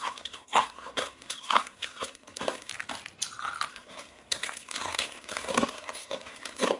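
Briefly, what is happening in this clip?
Clear ice cubes being bitten and crunched out of a plastic ice-cube bag, with many sharp irregular cracks. The thin plastic crinkles as the bag is handled.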